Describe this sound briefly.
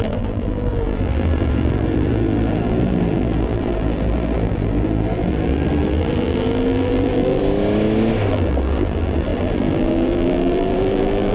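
Triumph Tiger Explorer 1200's three-cylinder engine accelerating through the gears over a steady rush of wind and road noise.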